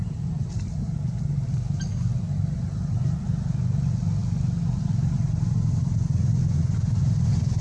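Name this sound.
vehicle engine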